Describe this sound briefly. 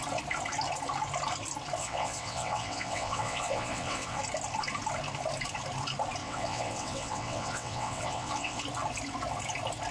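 Water trickling and splashing steadily into a tank, full of small crackling drips.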